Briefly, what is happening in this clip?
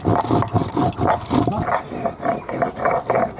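Stone roller scraping and knocking on a Bengali shil-nora grinding slab, crushing dry red chillies in quick, uneven strokes.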